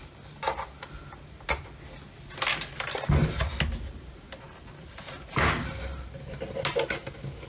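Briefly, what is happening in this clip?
Plastic housing of a Milwaukee M18 multi-bay battery charger being handled and prised apart: scattered clicks, knocks and scraping of plastic.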